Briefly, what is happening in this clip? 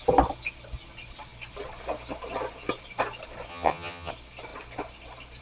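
Scattered light knocks and clicks of kitchen items being handled.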